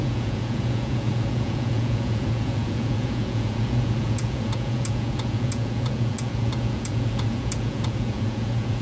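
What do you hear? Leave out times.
ClimateMaster heat pump unit running with a steady low mechanical hum.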